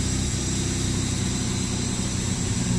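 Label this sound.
car engine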